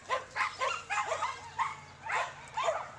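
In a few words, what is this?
dog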